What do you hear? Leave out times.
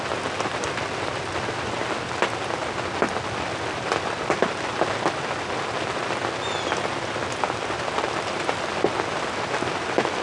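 Steady rain hiss with scattered sharp drop taps close to the microphone.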